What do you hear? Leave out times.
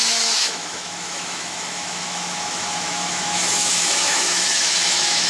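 Sawmill machinery running: a continuous loud mechanical din with a steady low hum and high saw-like noise.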